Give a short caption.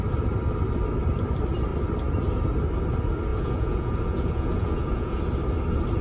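Volvo double-decker bus with an Alexander ALX400 body running under way, heard from inside on the upper deck: a steady low diesel rumble with a constant high whine over it and light rattles from the body.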